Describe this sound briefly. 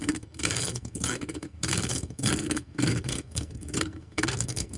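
The backs of fingernails scratching and scraping over a surface in quick, dense strokes.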